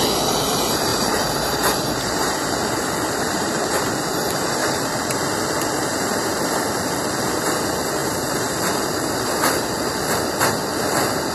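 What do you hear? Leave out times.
Handheld propane torch burning with a steady hiss, heating the pressed-on pinion gear of an RS550 motor to loosen it from the shaft.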